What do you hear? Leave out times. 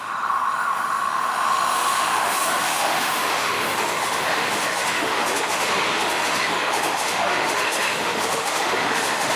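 An electric-hauled express train with ICF coaches passing at speed.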